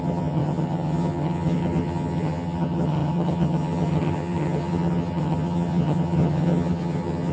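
Taiwan Railways EMU700 electric commuter train pulling out along the platform, its cars rolling past with a steady high whine that stops near the end.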